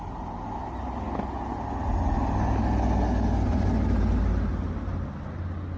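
A car's engine and tyre noise, a low rumble that swells to a peak about three and a half seconds in and then eases off.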